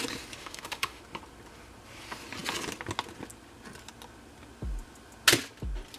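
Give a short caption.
Aluminum foil lining a baking pan crinkling and rustling as raw chicken pieces are handled and laid on it, in irregular short crackles and clicks.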